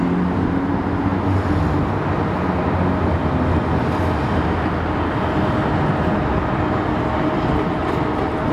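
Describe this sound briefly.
2TE116K twin-section diesel freight locomotive approaching and passing with its train. Its diesel engines run with a steady low note over the rolling noise of the train, growing louder as it nears.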